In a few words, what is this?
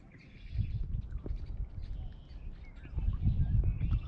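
wind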